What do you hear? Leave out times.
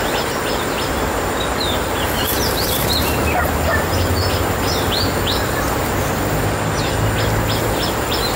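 Outdoor riverbank ambience: many short, high-pitched bird chirps scattered throughout over a steady background hiss.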